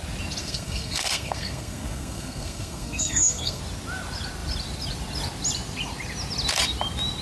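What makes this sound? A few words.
birds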